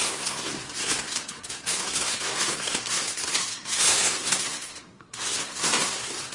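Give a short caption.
Aluminum foil crinkling and crumpling as hands fold and press it tightly around a slab of ribs.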